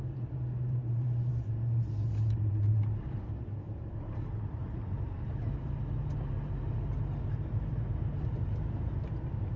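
Engine drone and road noise inside a moving vehicle's cab, steady throughout, with the engine note stronger for the first few seconds and dipping slightly in pitch about three seconds in.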